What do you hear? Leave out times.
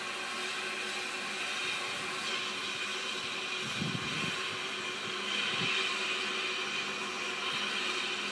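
SECR P class 0-6-0T steam tank engine No. 178 moving slowly with a train of coaches behind it, giving off a steady hiss of steam.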